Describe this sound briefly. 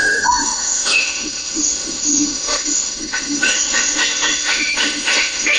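Rainforest insects making a steady high-pitched buzz with scattered clicks.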